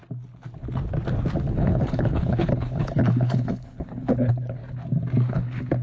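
Airsoft BBs striking a painted sheet-metal bunker wall: a rapid, irregular clatter of sharp ticks over a steady low hum.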